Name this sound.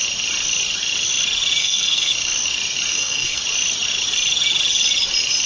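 insects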